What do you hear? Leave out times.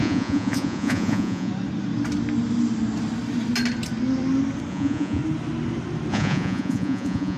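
Motor vehicle engines running steadily, their pitch wavering.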